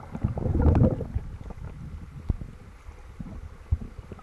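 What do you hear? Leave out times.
Underwater sound picked up by a spearfisher's camera: a steady low hum with a few held tones, typical of a boat engine carried through the water, with many small scattered clicks.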